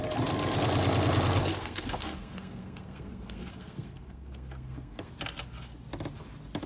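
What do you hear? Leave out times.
Electric sewing machine stitching a narrow hem in cotton fabric.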